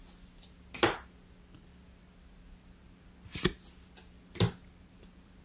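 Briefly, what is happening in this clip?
Trading cards in a hand-held stack being flicked one at a time from front to back, each card making a short, sharp snap against the others; about five in the span, irregularly spaced.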